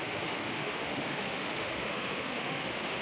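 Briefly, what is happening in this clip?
Steady rush of a tall waterfall pouring over rock ledges into its plunge pool.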